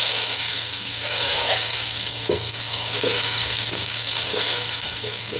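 Butter melting and sizzling in an aluminium pot over a low gas flame, with a wooden spoon stirring and scraping against the pot every half second or so in the second half.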